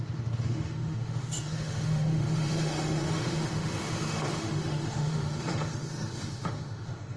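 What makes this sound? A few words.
vehicle engine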